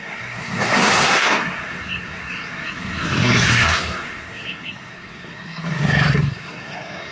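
Three vehicles passing close by in traffic, each a whoosh with a low engine hum that swells and fades over about a second: one near the start, one about halfway, one near the end.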